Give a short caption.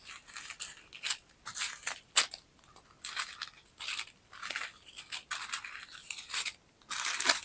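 Small plastic zip-lock bags of diamond painting drills being picked up and shuffled together, giving an irregular crinkling and rustling of thin plastic with short pauses between handfuls.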